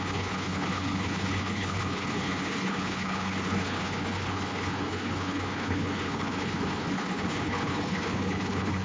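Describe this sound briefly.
Kubota rice combine harvester's diesel engine running steadily at working speed while the machine cuts rice, a loud, even drone.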